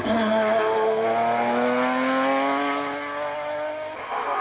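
BMW E46 M3 race car's engine accelerating hard as it passes, its pitch climbing steadily for about four seconds. It then breaks off abruptly into a quieter, more distant engine sound.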